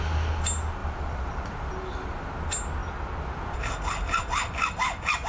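Hand sawing on the metal steerer tube of a Marzocchi Bomber Z1 fork: a rapid run of back-and-forth strokes, about four or five a second, starting about three and a half seconds in, with a couple of sharp clicks before it.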